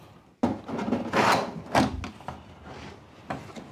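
Clattering and scraping of a cat box trap being handled while it is set up for a trial, with a couple of sharper knocks about a second and a half and two seconds in.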